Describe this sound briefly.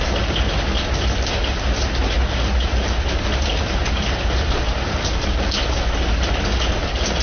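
Spring rain falling on a pressure-treated wood deck: a steady patter full of sharp individual drop ticks, over a low steady rumble.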